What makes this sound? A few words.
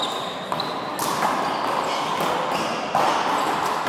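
handball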